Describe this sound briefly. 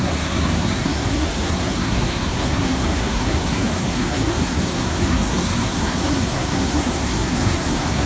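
Water pouring over a low concrete dam spillway into shallow rapids: a steady, unbroken rushing with no rise or fall.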